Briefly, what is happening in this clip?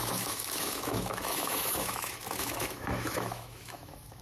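Gift wrapping crinkling and rustling with sharp crackles as a wrapped present is unwrapped by hand.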